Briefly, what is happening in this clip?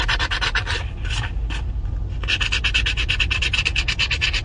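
A lottery scratch-off ticket being scratched: rapid, rasping scrapes that scrub off the latex coating in long runs, broken by a few short pauses. A steady low rumble sits underneath.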